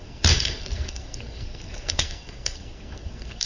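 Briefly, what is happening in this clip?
Scattered clicks and knocks of plastic and metal parts being handled on an RC crawler's chassis as a stubborn bolt is worked out.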